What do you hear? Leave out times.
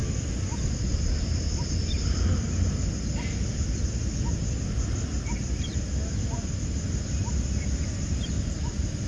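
Evening outdoor ambience: a steady, high, pulsing insect chorus.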